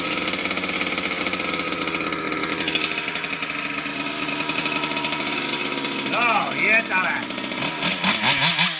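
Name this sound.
RC car engine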